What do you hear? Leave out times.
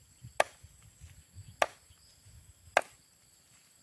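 Steady chopping with a blade on wood.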